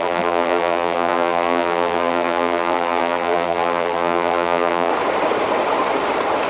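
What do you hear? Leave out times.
Shallow river flowing over gravel and stones: a steady, even rush of running water.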